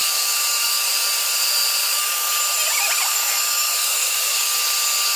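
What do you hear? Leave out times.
Router spindle cutting a rotating wooden blank down to a round cylinder, about a millimetre per pass, with the dust extraction running.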